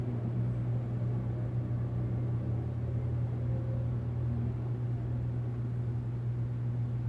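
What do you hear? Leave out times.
A steady low hum with a faint hiss behind it, unchanging throughout, with no distinct handling sounds standing out.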